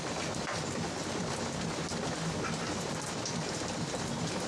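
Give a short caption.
Steady light rain falling, with scattered raindrops ticking.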